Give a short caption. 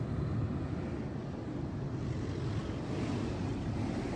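Road traffic: motor vehicles passing on a village road.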